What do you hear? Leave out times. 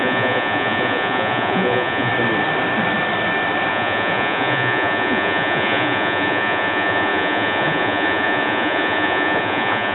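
Electric heat gun blowing hot air continuously, a steady rushing with a thin high whine from its fan motor, as it heats a spool of optical fibre.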